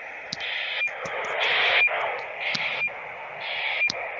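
Radiosonde telemetry on 402.700 MHz received at normal strength through a handheld radio's speaker: a burst of hissy data noise about once a second, each ending in a brief cut-out with a short high beep.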